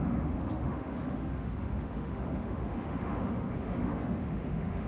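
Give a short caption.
Jet airliner flying low overhead.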